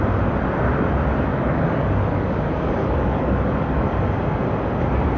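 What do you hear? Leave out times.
Steady outdoor ambience from a hilltop over a city: a constant hum of distant traffic with uneven low rumbling from wind on the camcorder microphone.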